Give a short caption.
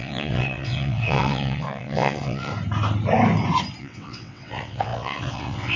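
Two dogs fighting, growling at each other.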